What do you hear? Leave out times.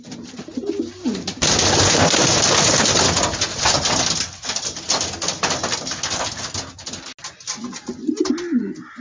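King pigeons cooing again and again, low coos that rise and fall.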